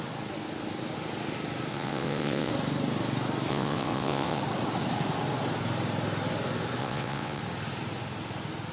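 A motor vehicle passing by: a low engine and road rumble that swells about one and a half seconds in, stays loudest for a few seconds, then fades away.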